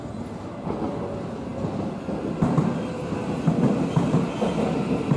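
JR West 223-series electric train pulling into a platform, getting louder as it comes in, with sharp clacks of its wheels over the rail joints from about two and a half seconds in.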